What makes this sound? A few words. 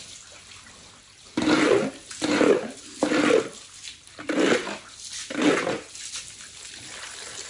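pig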